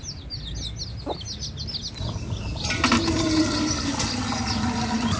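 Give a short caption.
Small birds chirping and twittering in quick high notes, with scattered sharp knocks.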